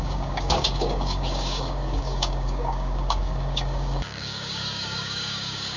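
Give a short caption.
Outboard motor running as the boat trolls, a steady low hum with wind and several sharp clicks from the gear.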